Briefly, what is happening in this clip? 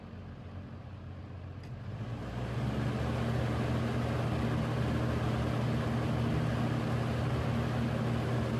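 Box fan driven by an old McMillan shaded-pole motor on a heavy, high-pitch blade set, running with a steady hum and rush of air.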